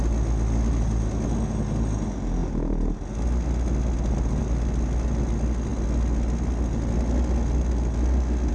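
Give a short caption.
Racing go-kart's small engine running under load on track, recorded from on board.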